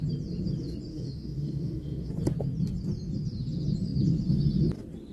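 Songbirds chirping in a dense, continuous run over a steady low background noise, with a single sharp knock about two seconds in; both drop away together shortly before the end.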